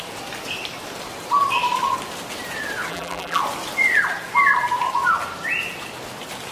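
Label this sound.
zebra dove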